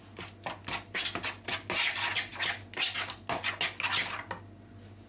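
Spoon stirring a wet spice and tomato-sauce mixture in a bowl, scraping and clinking against the bowl in quick, irregular strokes that stop near the end.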